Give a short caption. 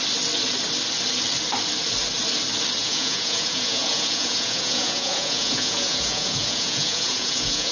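Steady, loud hiss, like running water, unchanging throughout, with a few faint low bumps.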